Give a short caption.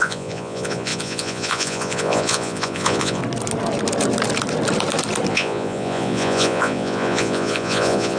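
Thick white glue being stirred with a plastic spatula in a plastic bowl.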